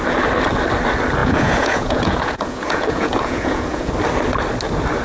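Scott mountain bike rolling over a dirt trail: steady tyre rumble on the dirt with scattered clicks and rattles from the bike.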